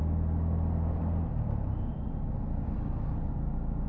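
Motorcycle engine running while riding, with a steady low drone that breaks up into a rougher, uneven rumble about one and a half seconds in.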